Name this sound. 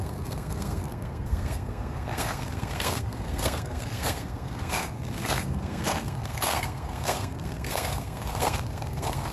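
footsteps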